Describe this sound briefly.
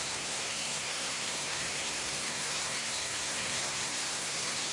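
Waterfall pouring over rocks.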